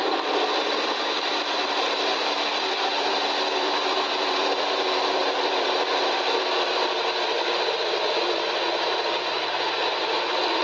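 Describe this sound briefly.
Tracked military tank driving off-road.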